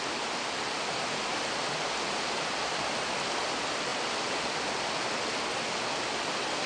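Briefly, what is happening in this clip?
Water pouring over a river weir: a steady, even rush of falling water.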